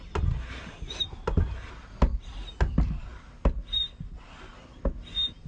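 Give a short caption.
Hand-operated oil extractor pump being worked stroke after stroke, sucking engine oil up from the oil pan of a Crusader 6.0 marine inboard through the dipstick tube. The strokes make a regular run of knocks.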